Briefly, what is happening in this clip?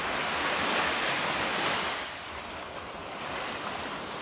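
Small waves washing onto a sandy beach.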